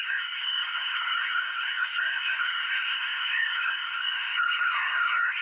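Audio from a homebuilt amateur HF receiver tuned across the 20-meter band: steady band hiss, cut off sharply below and above like a receiver's narrow audio passband, with faint single-sideband voice signals warbling in it. Near the end a garbled sideband voice comes through more strongly.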